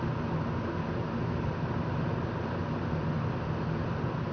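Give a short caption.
Steady whirr of an electric desk circulator fan running.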